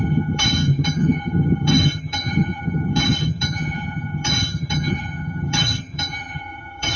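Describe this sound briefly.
Classic level-crossing warning bell ringing with evenly spaced strikes, sounding alongside the flashing red lights to warn of an approaching train.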